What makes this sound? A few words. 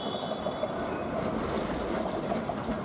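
tram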